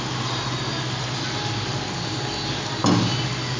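Pan of fish in tomato-and-egg sauce simmering on the stove with a steady hiss over a low hum, and one sharp knock about two and a half seconds in.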